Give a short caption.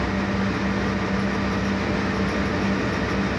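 Inside a 1993 Sanos S215 city bus cruising at about 80 km/h. Its MAN D2866UH 240 hp diesel engine and ZF Ecomat automatic gearbox give a steady drone of unchanging pitch under an even hiss of road noise.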